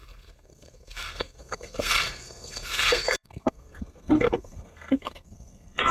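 A straw broom swishing over dirt in two long strokes, then a hoe scraping and striking the soil in separate short knocks, the sharpest about five and a half seconds in.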